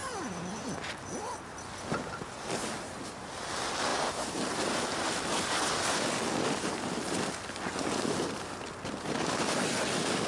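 Nylon tent fabric and rain clothing rustling as a person crawls into a small tunnel tent, in uneven bursts that are loudest near the end. A short sliding rasp at the start.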